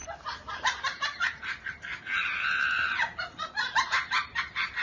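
A small dog in a mesh-window pet carrier backpack making a rapid run of short, sharp yelps, with one longer drawn-out cry about halfway through.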